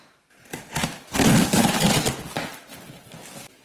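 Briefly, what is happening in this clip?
A large cardboard box set down on a granite countertop with a sudden thud.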